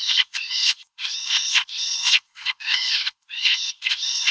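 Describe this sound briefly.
Pied triller (kapasan kemiri) lure call, noisy.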